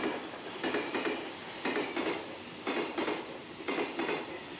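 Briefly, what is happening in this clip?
Container flatcars of a passing freight train clattering over rail joints.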